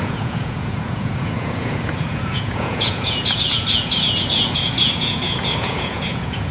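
A songbird singing: a high, fast trill starting about one and a half seconds in, running straight into a lower trill of rapid repeated notes that lasts about three seconds.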